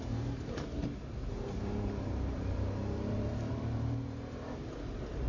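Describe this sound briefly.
Suzuki Carry kei truck's 660 cc naturally aspirated inline three-cylinder engine heard from inside the cab while driving: the engine note rises as the truck accelerates through the gears of its manual gearbox.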